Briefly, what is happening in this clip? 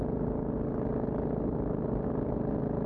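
Triumph Thunderbird's parallel-twin engine heard from the rider's seat on the move.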